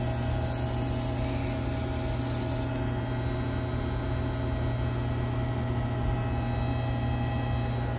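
Steady mains hum with an even hiss from the open electrical control cabinet of a powered-up Haas VF0 vertical machining center.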